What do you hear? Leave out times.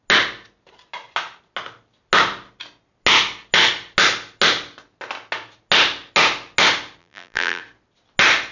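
Hatchet blade chopping into a thin wooden board on a wooden chopping block.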